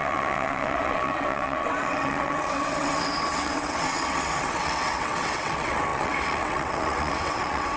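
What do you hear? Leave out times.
Inside a moving MTR metro car: the steady rumble of the train running, with a high wheel squeal holding a steady pitch.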